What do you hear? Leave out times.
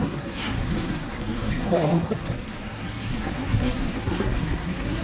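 Cabin noise of a MAN Lion's City CNG city bus driving on a wet road: its natural-gas engine and tyre noise run steadily.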